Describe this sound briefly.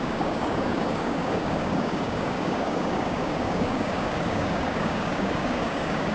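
Shallow mountain freestone stream running over rocks in riffles: a steady rushing of water.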